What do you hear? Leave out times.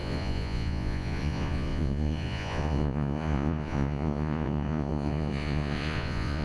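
Radio-controlled helicopter flying at a distance, the pitch of its rotor and motor rising and falling as it manoeuvres, over a steady low rumble of wind on the microphone.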